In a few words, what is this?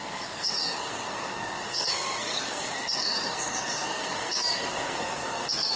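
bird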